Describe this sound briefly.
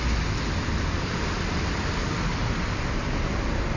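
Road traffic on wet tarmac: tyres hissing on the wet road and the low rumble of double-decker bus and car engines.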